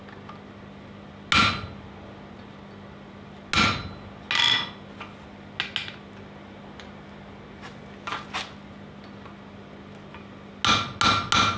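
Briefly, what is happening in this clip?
Hand hammer striking a handheld chisel-type tool set on red-hot angle iron over the anvil, each blow a sharp ringing clang.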